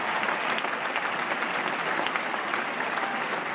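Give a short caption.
Large audience applauding, the clapping slowly dying down.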